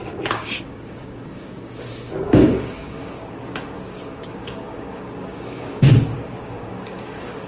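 Dull thumps of things knocked down on a tabletop: one at the start, a louder one about two seconds in and another about five and a half seconds in, with a few light clicks of things being handled in between.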